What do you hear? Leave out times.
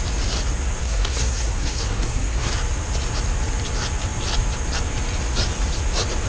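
Light, irregular rustling and small ticks of nitrile-gloved hands working a blacktail deer cape wrapped in a cloth, over a steady low hum.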